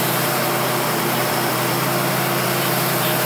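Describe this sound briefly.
A diesel train engine runs with a steady low hum.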